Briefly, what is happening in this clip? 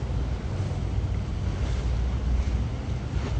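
Austal 47.5 m high-speed catamaran ferry getting under way: a steady low rumble from its MTU diesels and KaMeWa waterjets, with water rushing from the jet wash.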